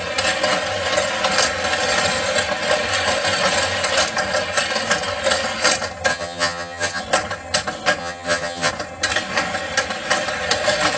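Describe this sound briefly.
Battery-powered puppy-race toy running.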